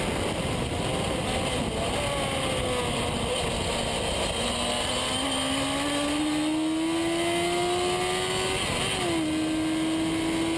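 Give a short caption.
Engine of a vehicle lapping a race circuit under hard use: its pitch climbs under acceleration and drops sharply at several gear changes.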